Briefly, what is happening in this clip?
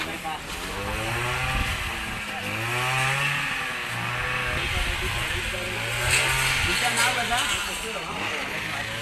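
A small engine runs throughout, its pitch rising and falling over and over, with people's voices underneath.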